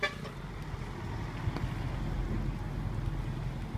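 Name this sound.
traffic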